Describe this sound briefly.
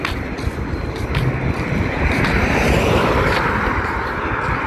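Roadside traffic passing, with wind rumbling on the microphone and indistinct voices at times.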